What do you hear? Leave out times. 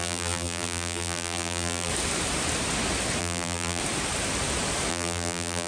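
Heavy rain pouring steadily onto a wet paved street and lawns, an even hiss without a break.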